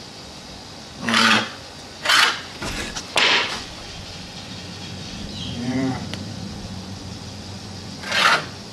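Pencil scratching across pine plywood as lines are marked: two short strokes about half a second in and two more near the end, with one sharp tap between them.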